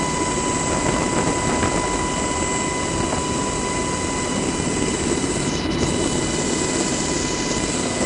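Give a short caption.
HH-60G Pave Hawk helicopter running, heard from inside the cabin: its twin turboshaft engines and drivetrain give a steady rush with several high steady whines.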